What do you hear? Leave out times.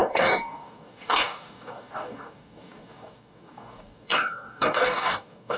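Wooden spatula scraping and knocking against a stainless steel skillet while stirring diced vegetables and butter.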